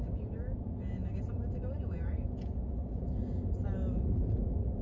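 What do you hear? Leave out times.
Steady road and engine rumble inside the cabin of a moving SUV, with intermittent talking over it.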